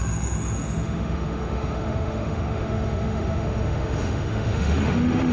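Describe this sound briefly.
New Way rear-loader garbage truck's diesel engine running steadily.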